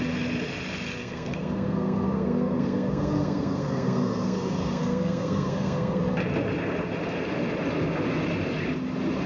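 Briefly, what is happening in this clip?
Cat 335 excavator's diesel engine running steadily under working load, with the hydraulics whining in rising and falling glides as the machine moves.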